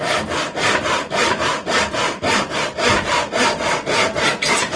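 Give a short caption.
Hand back saw crosscutting a wooden table leg, guided in the slots of a plastic miter box.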